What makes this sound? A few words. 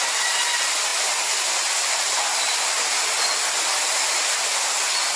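ambient noise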